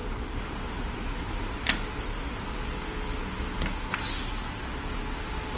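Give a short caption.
Key-card door lock being worked.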